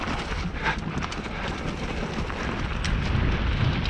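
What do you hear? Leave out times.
Mountain bike descending a dirt singletrack at speed: a steady low rumble of riding noise, with tyres running over dirt and leaves and frequent short rattling clicks from the bike over bumps.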